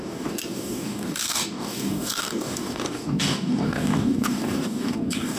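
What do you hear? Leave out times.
A person eating tacos, chewing with irregular crisp crunches and bites.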